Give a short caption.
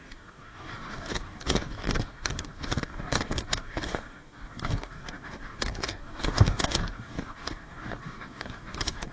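Mountain bike clattering down a rocky trail: rattles and knocks from the bike over rocks and roots, with steady tyre and air rush, picked up by an action camera's poor microphone.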